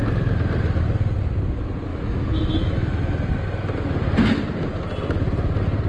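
A motorcycle engine running steadily as the bike rides slowly along a street, with road and wind noise on the camera. A brief sharp noise comes about four and a half seconds in.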